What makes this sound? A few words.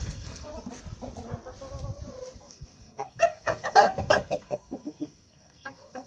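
rooster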